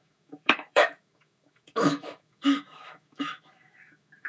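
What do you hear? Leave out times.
A person coughing and gagging in a string of short, harsh bursts with brief gaps between them, his throat burning from a mouthful of dry garlic powder.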